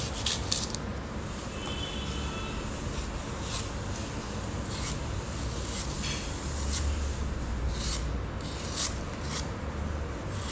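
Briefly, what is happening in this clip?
Kitchen knife peeling and slicing an apple over a wooden cutting board: many short, irregular scraping cuts as the blade goes through the skin and flesh, over a steady low hum.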